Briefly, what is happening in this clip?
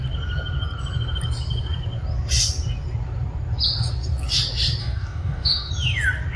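Birds chirping and calling.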